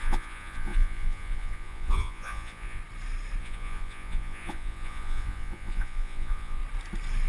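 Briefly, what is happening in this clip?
Wind rumble on the microphone of a bicycle-mounted action camera while riding along a lane, with a steady hiss of tyre and road noise. A few small clicks and knocks from bumps are scattered through it.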